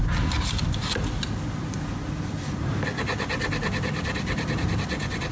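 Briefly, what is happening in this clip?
Crayon rubbed back and forth on paper in fast shading strokes, a faint steady scratching.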